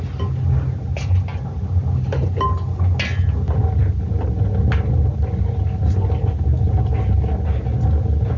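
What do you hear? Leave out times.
Pots, utensils and cookware clinking and knocking now and then over a steady low rumble.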